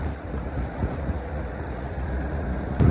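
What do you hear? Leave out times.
Indian Vintage Dark Horse cruiser's V-twin engine pulling away and accelerating in several surges, the engine note rising each time and dropping back between them as the rider shifts and eases off.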